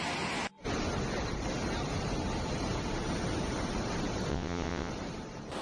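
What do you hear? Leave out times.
Steady, loud rushing of a muddy flash-flood torrent.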